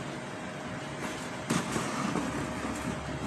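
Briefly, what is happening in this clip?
A small model shipping container being handled and set into a cardboard model ship's hold, with a few light knocks and scrapes over a steady background hum.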